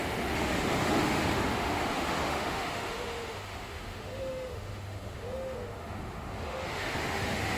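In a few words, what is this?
sea waves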